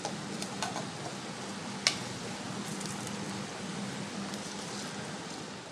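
Chicken stock with rice just added, boiling in a metal pot: a steady bubbling hiss with a faint hum beneath it. A few sharp clicks come in the first couple of seconds, the loudest about two seconds in.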